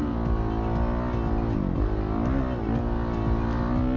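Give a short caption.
Honda CRF450RX dirt bike's single-cylinder four-stroke engine under throttle in sand dunes, its revs climbing and dropping again and again.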